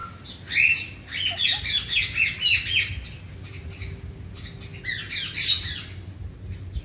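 Parrot calls: a rapid run of short chirps and squawks from about a half to three seconds in, then another brief burst of them around six seconds.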